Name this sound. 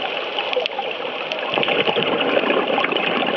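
underwater bubbles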